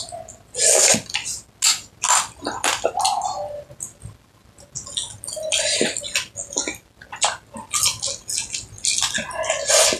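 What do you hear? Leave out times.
A person eating by hand: irregular chewing and mouth clicks, with wet squelching as rice and lentil dal are mixed with the fingers.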